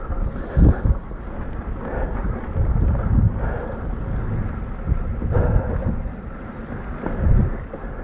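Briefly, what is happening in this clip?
Riding noise from a Specialized Fuse hardtail mountain bike on a wet trail, with wind rumbling on the microphone.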